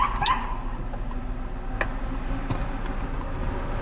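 Steady low road and engine noise of a car driving, heard from inside the cabin. A run of short rising chirps fades out in the first half second, and there is a single sharp click about two seconds in.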